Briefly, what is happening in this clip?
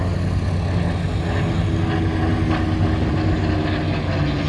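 Spitfire and Hurricane flying a display, their V12 piston engines droning steadily with a deep low rumble.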